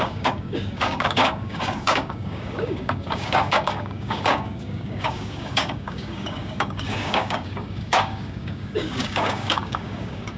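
Jars and a plastic shelf-facing tool knocking and sliding on a supermarket shelf as products are pulled to the front: a string of irregular clicks and knocks, the loudest about eight seconds in, over a steady low hum.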